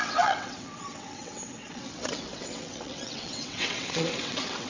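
A rooster's crow ending about half a second in, then outdoor background with a few faint bird chirps and light rustling.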